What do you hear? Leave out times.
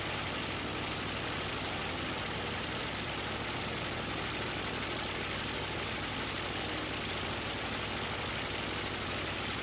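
Bristol Hercules 14-cylinder sleeve-valve radial engine running steadily on a ground run, turning its propeller. A loud, even engine note with propeller noise.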